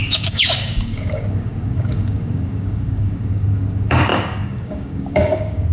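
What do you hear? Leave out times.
A metal spoon clinking repeatedly against a glass as milk formula is stirred.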